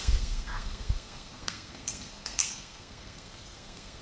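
Low thumps of handling close to the microphone in the first second, then a few faint sharp clicks of a hare's teeth gnawing at a rubber feeding-bottle nipple.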